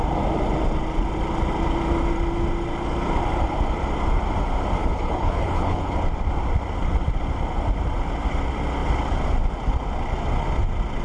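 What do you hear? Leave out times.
Wind rushing over the microphone on a moving motorcycle, with the engine running underneath; its pitch rises a few times as the bike accelerates through the gears.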